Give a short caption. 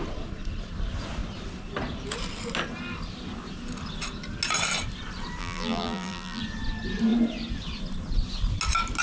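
Metal ladle and spoon clinking and scraping against a cooking pot and a small metal bowl while rice is scooped and served.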